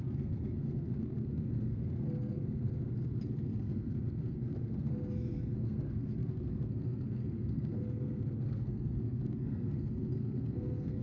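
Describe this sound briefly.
Steady cabin noise inside an Airbus A330-300 in flight: the constant low roar of the engines and the airflow past the fuselage, heard from a window seat.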